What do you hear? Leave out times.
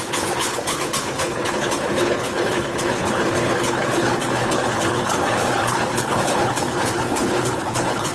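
1913 Aveling & Porter steam roller running along the road with a rapid, steady mechanical clatter.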